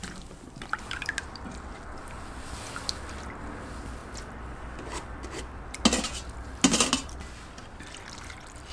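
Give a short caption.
Water boiling in a frying pan full of burdock root strips: a steady bubbling with small pops.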